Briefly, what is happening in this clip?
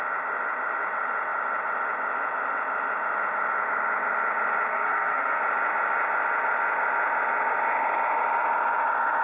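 Radio-controlled model ship Absolon under way, giving a steady engine hum from its sound module and drive that grows gradually louder as it approaches.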